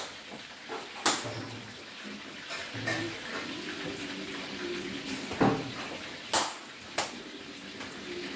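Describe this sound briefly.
Food frying in oil in a pan, a steady sizzle, with several sharp clinks and knocks of a utensil against the pan and other cookware.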